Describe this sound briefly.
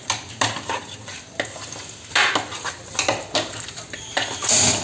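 A hand mixing pieces of marinated fish with jowar flour in a bowl: irregular clinks and knocks of fingers and fish against the bowl, with soft handling in between, two knocks louder than the rest.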